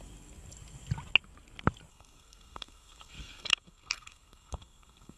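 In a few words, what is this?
water splashing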